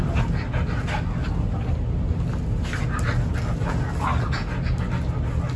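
Dogs panting, with short scuffling noises as they play-wrestle.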